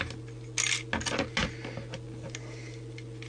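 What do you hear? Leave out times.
Hard plastic clicks and rattles of a small handheld CB walkie-talkie's case being prised apart by hand.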